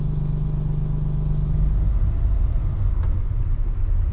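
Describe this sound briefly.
Suzuki van's engine idling steadily.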